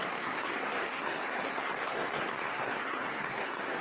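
Large audience applauding steadily: a dense, even wash of many hands clapping.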